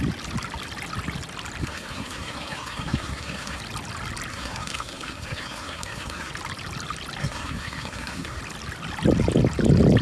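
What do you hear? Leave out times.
Shallow water trickling faintly and steadily over a flat rock, with a few soft low knocks.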